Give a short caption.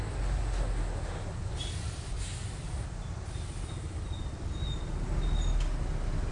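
Steady low rumble of road traffic.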